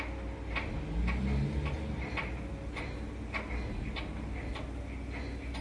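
Low, steady rumble of a small boat's engine, with a sharp tick repeating about twice a second over it.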